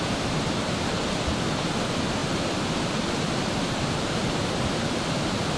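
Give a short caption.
A river rushing steadily.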